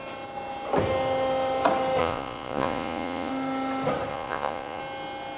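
Edwards 120-ton hydraulic ironworker with press brake tooling humming steadily, then its ram working through a bending stroke on a quarter-inch sample: a mechanical run of about a second and a half with a click in the middle, a short pause, then a second run of about a second and a half at a lower steady pitch, followed by a couple of light clicks.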